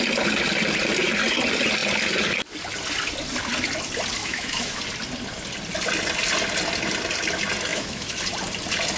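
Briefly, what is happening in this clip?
Running water splashing steadily.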